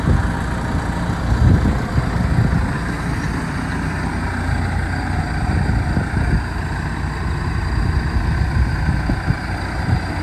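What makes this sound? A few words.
wind noise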